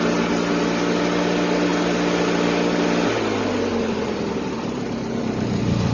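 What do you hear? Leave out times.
Ford YT 12.5 garden tractor's engine idling steadily.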